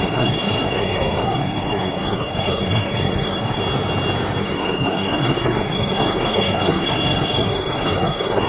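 Aérospatiale SA315B Lama helicopter's Turbomeca Artouste turboshaft running steadily on the ground during run-up. Several steady high turbine whines sit over a loud, even rush of engine and rotor noise.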